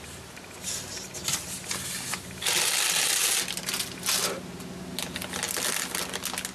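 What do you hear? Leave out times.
Clear plastic bags of spinning fiber crinkling as they are handled.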